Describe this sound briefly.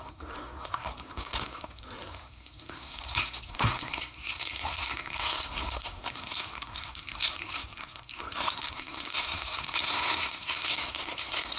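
Cellophane shrink wrap being torn and peeled off a plastic Blu-ray case, crinkling, with sharp clicks now and then.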